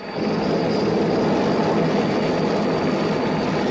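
Vertol H-21C tandem-rotor helicopter with its Wright R-1820 radial piston engine, running in flight. Its engine and rotor noise fades in from silence over the first half second, then holds steady and loud.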